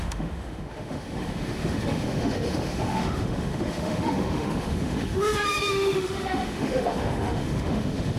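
Steam-hauled passenger train running, heard from inside the coach: a steady low rumble of wheels on rail, with one short blast of the locomotive's steam whistle about five seconds in.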